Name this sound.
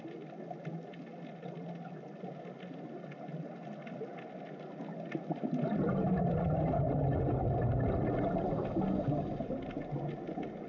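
underwater noise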